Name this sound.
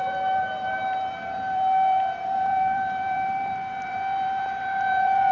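warning siren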